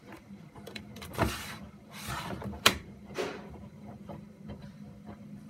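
Miele Softtronic front-loading washing machine running in its wash phase: a low steady hum with a few rushing swishes in the middle and one sharp click about two and a half seconds in.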